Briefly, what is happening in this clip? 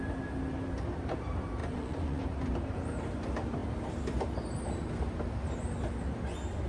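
Schindler 9300AE escalator running while being ridden: a steady mechanical rumble with a low hum and scattered light clicks.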